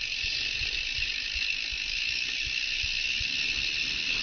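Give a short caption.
Mountain bike rolling down a rough, rutted dirt track, a steady noise of tyres and rattling bike.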